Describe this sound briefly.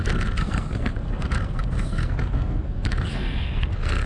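Bicycle riding over a rough, rutted dirt track: heavy wind buffeting on the microphone over tyre rumble, with constant rattles and jolts from the bumpy surface.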